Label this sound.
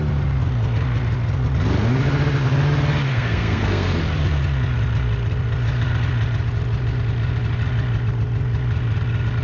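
snowmobile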